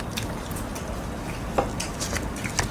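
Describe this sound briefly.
Scattered small crunches and clicks of fried chicken being eaten and handled at the table, close to the microphone.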